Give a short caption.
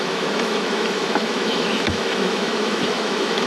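Honeybees buzzing steadily around an opened hive.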